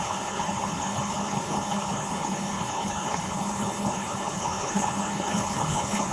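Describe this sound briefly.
Small battery-powered portable USB blender's motor running steadily with mandarin juice in the jar, a steady whirring hum.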